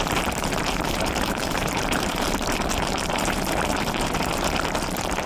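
Hot pot of motsunabe in white miso broth simmering, a dense, steady crackle of many small bubbles.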